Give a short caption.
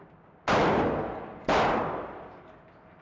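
AR-15 rifle firing single aimed shots, about seventeen in three strings of four to seven with pauses between them, each sharp crack ringing on in the reverberant indoor range. Fainter clicks and pops come in the gaps.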